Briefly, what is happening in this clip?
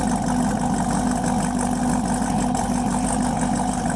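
A V8 car engine idling steadily.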